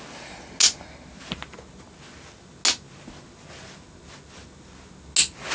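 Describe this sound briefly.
Small wooden blocks clacking together as they are handled and stacked.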